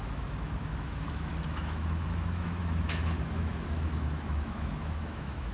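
Road traffic: a steady low engine rumble from vehicles on the road, with one brief sharp tick about three seconds in.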